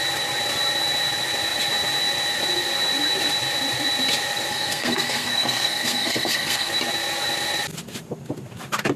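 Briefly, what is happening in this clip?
Taro patties frying in oil in a steel wok on a gas stove: a steady sizzle.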